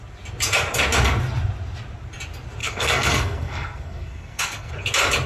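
A dog's paw working the barrel-bolt latch on a metal-barred kennel door, the door and bolt rattling and clacking. It comes in three bouts about two seconds apart, the last the loudest.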